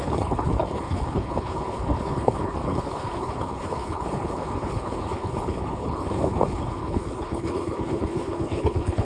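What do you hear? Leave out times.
Engine and tyre noise of a vehicle driving steadily along a paved road.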